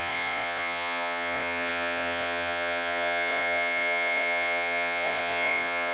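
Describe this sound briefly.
Handheld blow dryer on its low setting, switched on and running steadily, with a faint whine over the rush of air, as it blows wet acrylic pour paint across a canvas.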